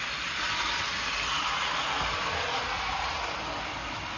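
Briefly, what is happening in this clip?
Electric model train running on its metal track.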